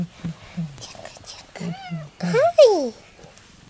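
A cat gives two short meows about two seconds in, each rising then falling in pitch, the second louder. Soft human chuckling comes before and between them.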